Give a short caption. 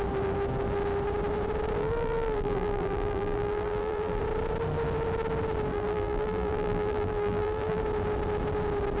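FPV quadcopter's brushless motors and propellers whining steadily in flight, the pitch bobbing up and down a little with throttle, over a steady low rumble.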